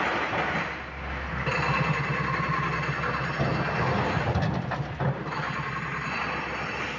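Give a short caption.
SANY hydraulic excavator working under load, its diesel engine and hydraulics running steadily while the steel bucket scrapes and digs through a pile of broken stone.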